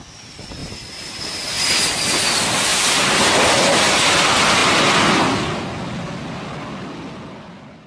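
F/A-18-type fighter jet's engines as it lands on a carrier deck: a high turbine whine, then a loud jet roar that builds about one and a half seconds in, holds for a few seconds and dies away, cutting off just before the end.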